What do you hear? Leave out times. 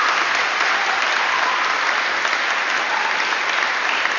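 Audience applauding, a dense, steady clapping with no break.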